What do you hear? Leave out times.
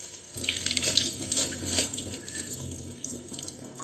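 A small electric blender grinds a batch of field crabs with water into a slurry for crab soup. After scattered clicks and knocks as the jar is handled.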